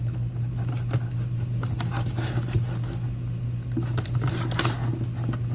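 Hands working at a toy's cardboard-and-plastic packaging: scattered clicks, scrapes and short crinkling, tearing rustles, the largest about two and a half and four and a half seconds in, over a steady low hum.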